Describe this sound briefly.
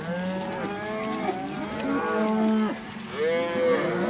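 Several cows mooing in loud, overlapping calls.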